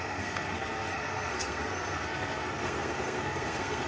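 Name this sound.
diesel locomotive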